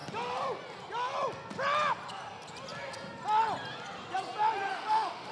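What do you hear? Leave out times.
High school basketball game in play: a basketball bouncing on the court amid crowd chatter and shouting voices.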